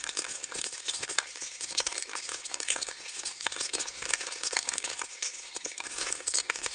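Kitchen handling noises: many small irregular clicks, clinks and rustles as items and a paper bag are moved about on the counter, with a faint steady high tone through the middle.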